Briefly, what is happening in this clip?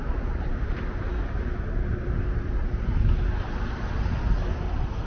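Outdoor city street ambience: a low rumble that rises and falls, with no single clear source.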